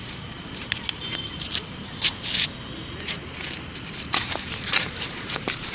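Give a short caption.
Small crackling ground firecrackers going off.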